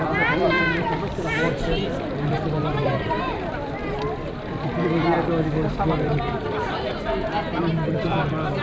taormina, piazza duomo - fountain, evening
people sitting near the fountain at piazza duomo in the evening.
Taormina ME, Italy, 25 October 2009, 19:50